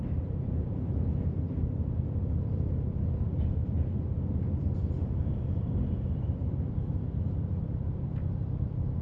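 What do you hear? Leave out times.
Diesel railcar heard from inside the passenger car while running, with a steady low engine drone and wheel-on-rail noise.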